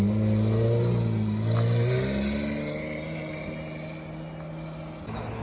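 A car engine pulling away, its note climbing twice as it accelerates, then fading as it leaves. Near the end another engine runs steadily close by.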